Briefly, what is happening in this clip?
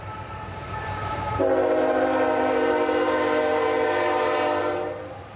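Multi-chime air horn of a CSX GE freight locomotive sounding about eight long and short blasts as it nears and passes a road crossing.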